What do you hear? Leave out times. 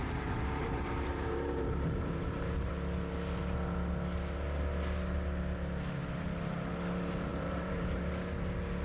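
Small Mercury outboard motor running on an inflatable dinghy under way, with water rushing along the hull and wind on the microphone.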